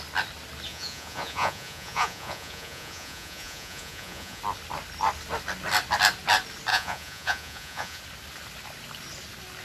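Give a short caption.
Flamingos honking with goose-like calls: quick runs of short honks.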